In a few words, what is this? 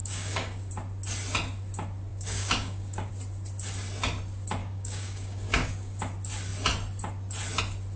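knife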